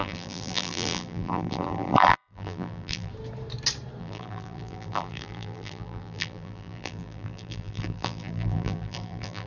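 An animal's pitched whimpering cries ending in one loud yelp about one and a half seconds in, then faint smacking and clicking of chewing and sucking on chicken feet eaten by hand.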